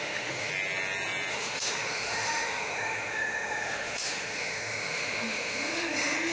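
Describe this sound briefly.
A steady low electric hum.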